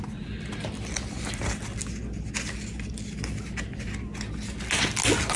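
Large photo prints being handled and shuffled on a table: faint rustling and soft ticks, then a few loud, quick sliding swishes of the sheets about five seconds in and near the end as one print is pulled past another.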